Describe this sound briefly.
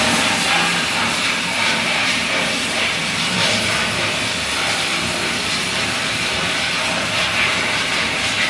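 Water spraying and gushing out of a drain pipe into a pit as the pipe is flushed, a steady rushing noise.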